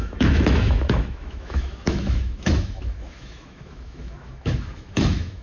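Bodies and feet thudding on tatami mats during aikido practice: a cluster of heavy thuds in the first second and a half, then single thuds about two, almost three, and five seconds in.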